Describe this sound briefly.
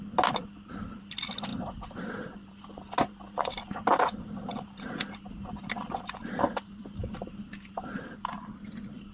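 Small hand tools and lamp parts handled at a workbench: pliers and a small screwdriver clicking and scraping against a lamp fitting and its brass terminal screws, with wire strands rustling. Irregular clicks and knocks throughout, with a few louder clatters.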